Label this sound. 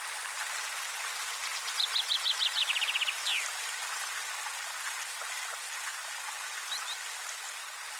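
stream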